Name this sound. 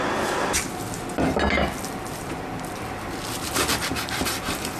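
spoon and bowl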